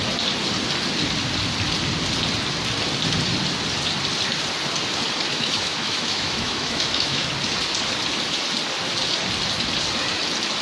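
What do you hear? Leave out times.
Steady rain falling, a dense hiss of many small drop ticks.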